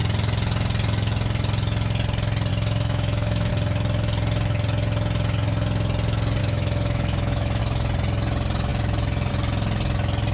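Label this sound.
boat engine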